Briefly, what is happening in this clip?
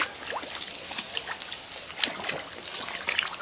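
A cast net being handled and gathered up: irregular rustling with scattered light clicks and ticks over a steady high hiss.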